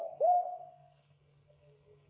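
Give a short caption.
Spotted dove cooing: three phrases of several short coo notes, each note rising and falling in pitch.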